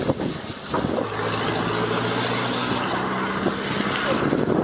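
An engine humming at one steady pitch from about a second in until about four seconds in, over wind rumbling on the microphone.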